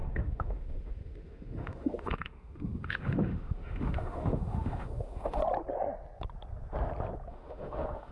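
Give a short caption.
Water sloshing and gurgling against an action camera moving underwater, a low irregular rumble with scattered sharp splashes and clicks.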